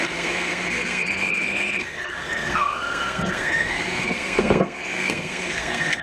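Toastmaster electric hand mixer running steadily, its beaters creaming butter, brown and white sugar and eggs in a glass bowl. The motor's whine drops in pitch briefly about two and a half seconds in, then recovers.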